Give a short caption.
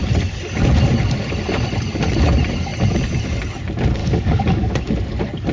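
Wind buffeting the microphone and water lapping against a boat's hull, with irregular low thumps.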